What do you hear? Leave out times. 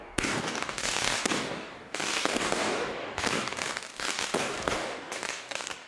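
Argento Kanji fan-cake firework battery firing.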